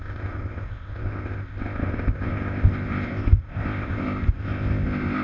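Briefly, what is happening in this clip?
Off-road dirt bike engine being ridden hard, its pitch rising and falling with the throttle and dropping briefly a few times as the throttle is shut or a gear changes, heard close up from on board.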